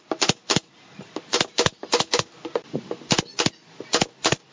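Pneumatic brad nailer firing nails into a pine frame: a dozen or so sharp shots, often in quick pairs, with a short hiss near the end.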